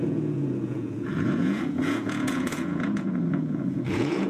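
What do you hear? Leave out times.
Two straight-piped V8s, a 2005 Chevy Silverado Z71 5.3 and a 2001 Ford Mustang GT, revving over and over, their pitch rising and falling, with a few sharp cracks.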